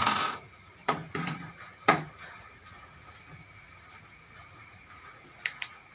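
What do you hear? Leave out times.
Crickets chirping in a steady, high, fast-pulsing trill.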